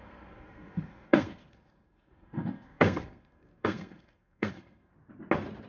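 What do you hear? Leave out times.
Rusty steel brake drum from an Opel Corsa rear hub being knocked against a cast-iron bench vise.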